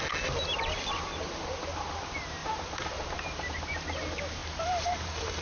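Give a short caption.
Open-meadow ambience.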